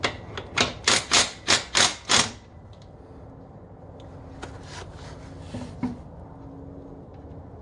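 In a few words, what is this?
differential adjuster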